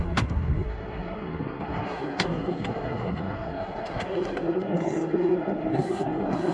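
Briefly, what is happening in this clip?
Steady rumble of traffic on the bridge overhead.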